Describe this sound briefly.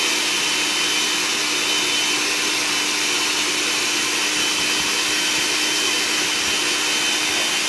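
Countertop blender running at one steady speed, puréeing a green sauce; it starts at full speed at once.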